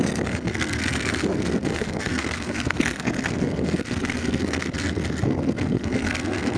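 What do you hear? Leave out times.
Steady rumble of a bicycle rolling slowly over rough, patched asphalt, with wind on the microphone and many small rattles and bumps.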